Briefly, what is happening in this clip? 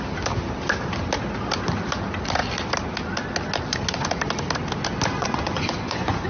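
Hands clapping in an uneven rhythm.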